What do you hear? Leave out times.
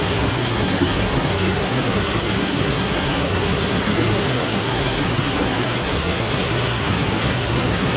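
Broad, tiered waterfall pouring over rock ledges into a pool: a steady, unbroken rush of water.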